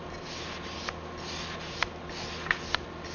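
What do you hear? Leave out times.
Wire brush with a wooden handle scrubbing back and forth along a TIG fillet weld on thin stainless steel sheet: a steady scratchy rasp that cleans the heat-tint colours off the weld.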